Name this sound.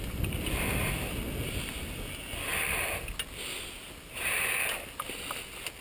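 breathing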